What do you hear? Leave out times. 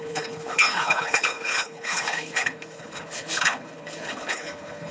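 Socket ratchet clicking and rasping in irregular short bursts as a tight track bar bolt is turned, with metal clinks of the socket and tools.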